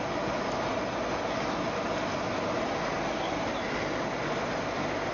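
Loud, steady machinery noise from a rice husk boiler's fuel-feeding equipment as a skip-hoist bucket lifts rice husks and tips them into the feed hopper.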